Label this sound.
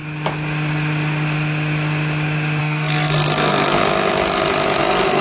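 power saw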